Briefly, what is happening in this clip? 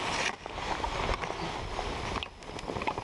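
Rumbling noise of wind and clothing rubbing on a body-worn camera's microphone, with scattered small clicks and knocks and two brief sudden drops.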